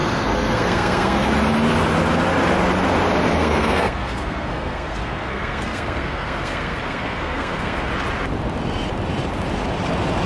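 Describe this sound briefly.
City street traffic noise: passing motor vehicles and engines.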